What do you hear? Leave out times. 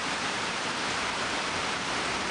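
Steady rain hiss, an even wash of noise that does not let up.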